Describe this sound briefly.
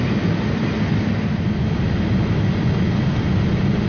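Steady low rumble of jet engines and rushing airflow inside the cabin of a Boeing 787 Dreamliner, descending through cloud on the approach to land.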